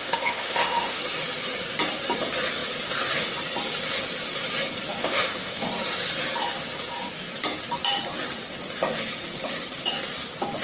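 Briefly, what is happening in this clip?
Washed rice sizzling as it fries in ghee in a pressure cooker, with a metal spoon scraping and clinking against the pot as it is stirred.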